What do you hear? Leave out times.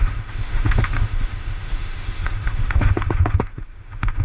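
Wind buffeting a moving camera's microphone, a steady low rumble, with frequent sharp rattles and knocks from the camera jolting over a rough dirt road.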